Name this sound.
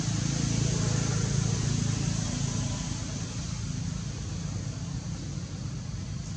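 vehicle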